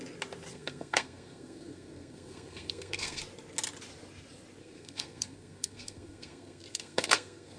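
Light clicks, taps and a brief rustle of a hot glue gun and craft pieces being handled on a tabletop, the loudest a sharp double clack near the end.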